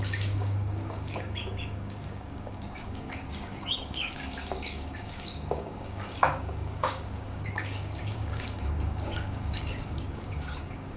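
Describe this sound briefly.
Ducklings peeping in quick runs of short, high chirps, with small splashes and drips of water.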